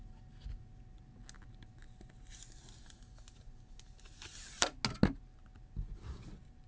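Backing film peeling off a tempered glass screen protector: a soft tearing hiss lasting about two seconds near the middle, followed by a few sharp clicks of handling. Faint rustles of hands and cloth around it.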